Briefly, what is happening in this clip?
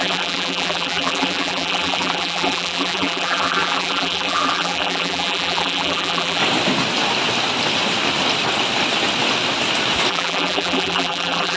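Steady rainfall, an even hiss with scattered drop ticks throughout.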